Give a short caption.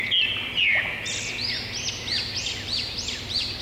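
Birds chirping in repeated bouts of quick, high chirps over a faint steady background hum.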